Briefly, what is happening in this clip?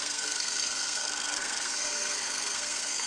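Wood lathe running while a dovetail scraper cuts a recess into the face of a spinning wooden blank.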